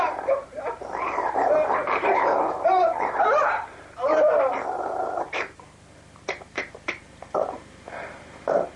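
Animal-like growling and whimpering with a wavering pitch for about the first four and a half seconds. This is followed by a few short, sharp sounds.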